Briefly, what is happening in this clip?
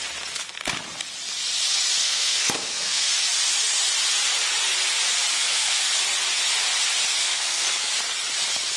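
Ground fireworks on a spinning wheel, their fountains burning with a steady, loud hiss.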